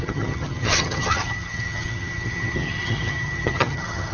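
A rubber car floor mat being grabbed and shifted, with a brief rustle about a second in, over a steady low rumble. A thin steady high whine starts soon after, and there is a sharp click near the end.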